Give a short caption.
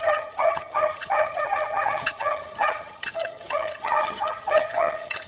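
Beagle hounds baying on a rabbit's scent line in a field trial.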